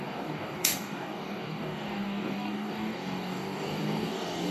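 Seasir Black Max baitcasting reel being worked by hand: two sharp clicks about a second apart, then a faint, steady whirr as the handle is turned.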